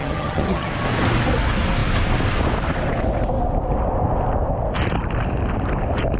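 Water rushing as a rider slides down an enclosed water slide into an open bowl, with a steady rush of water over the body-worn camera. The sound goes dull about two and a half to three and a half seconds in, then sharp splashes of water hit the camera from about four and a half seconds in as the rider swirls around the bowl.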